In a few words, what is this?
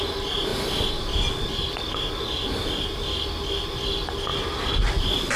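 still column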